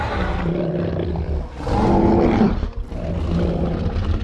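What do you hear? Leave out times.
Kong, the film's giant ape, roaring and growling.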